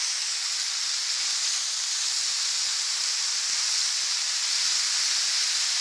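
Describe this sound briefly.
Beef burger patties frying in bacon grease on a hot Blackstone flat-top griddle, a steady high sizzle throughout.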